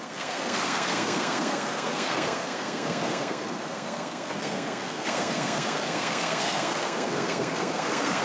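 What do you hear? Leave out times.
Small bay waves breaking and washing up a sandy beach.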